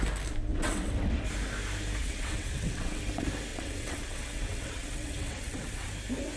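Steady hiss with scattered light clicks and scuffs from Maltese puppies tussling over a rope on a tile floor; one sharper click about half a second in.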